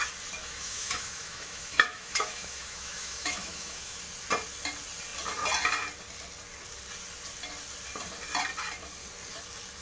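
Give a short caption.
A metal spoon stirring and scraping a tomato-onion masala with ground spices in a metal pressure cooker, with sharp clinks against the pot now and then, over a steady sizzle of the masala frying in oil.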